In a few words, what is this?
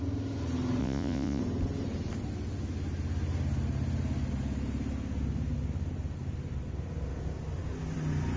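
vehicle engine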